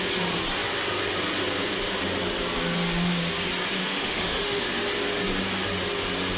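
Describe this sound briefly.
Riccar 100 upright vacuum cleaner running steadily as it is pushed back and forth over a hardwood floor.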